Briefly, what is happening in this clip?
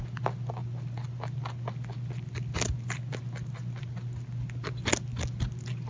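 A rabbit crunching and chewing a raw carrot: rapid, irregular sharp crunches and clicks of its teeth on the hard carrot. A steady low hum runs underneath.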